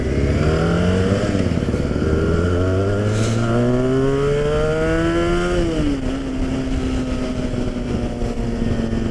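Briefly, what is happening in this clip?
Benelli 302R motorcycle's parallel-twin engine heard from on board while riding.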